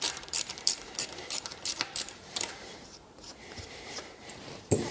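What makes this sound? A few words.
ratchet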